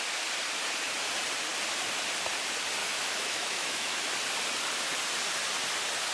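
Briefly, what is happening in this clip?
Small waterfall pouring over rock into a pool: a steady, unbroken rushing hiss of falling water.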